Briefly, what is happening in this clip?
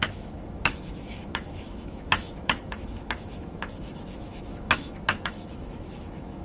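Chalk writing on a blackboard: irregular quiet taps and short scratches as each letter is stroked on, over a faint steady room hum.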